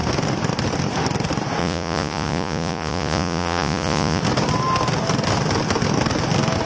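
Kerala temple fireworks (vedikkettu) going off as a dense, unbroken barrage, the cracks of the bursts running together into one continuous loud crackle.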